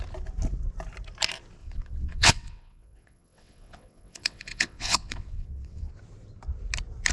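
Shells being pushed one at a time into the tube magazine of a Baikal MP-155 semi-automatic shotgun: a series of sharp metallic clicks as each shell snaps past the magazine latch, the loudest a little before halfway through.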